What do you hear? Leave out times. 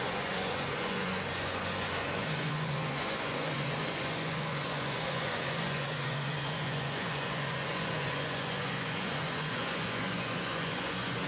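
Antique Farmall tractor's engine running hard and steady under load as it pulls a weight-transfer sled, its note holding nearly level throughout.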